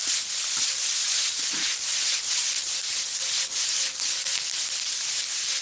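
Diced squash, onions and garlic sizzling hard in a hot skillet, a dense hiss peppered with crackling pops as the pan is lifted and tossed.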